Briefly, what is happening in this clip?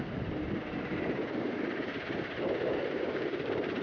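Caterpillar 972M XE wheel loader's diesel engine running as the machine drives over quarry gravel, with steady engine and drivetrain noise and the sound of tyres on gravel.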